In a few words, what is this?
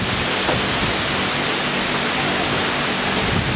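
wind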